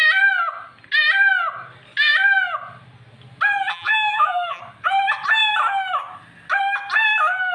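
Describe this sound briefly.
A man imitating bird calls with his voice.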